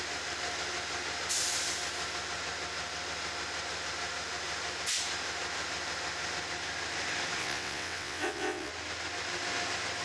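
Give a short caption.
GE P32AC-DM diesel locomotive pulling a commuter train out of the station.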